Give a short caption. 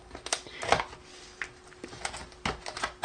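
Fingers picking and prying at the flap of a small cardboard retail box: a scatter of irregular light clicks and scrapes as it is worked open.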